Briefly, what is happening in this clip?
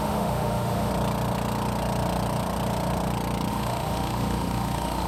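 Outrigger bangka boat's engine running steadily under way, with water rushing and splashing along the hull.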